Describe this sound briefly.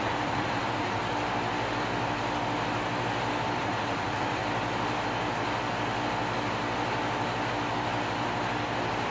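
2001 Carrier 5-ton central air conditioner running steadily: a constant hum from the unit with its fan's rushing noise, unchanging throughout.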